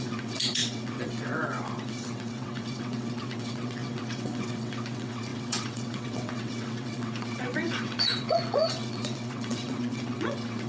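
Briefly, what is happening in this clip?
Stainless steel dog bowl knocked and clanking a few times as a young shepherd dog noses and mouths it, with short high whines from the dog. A steady low hum runs underneath.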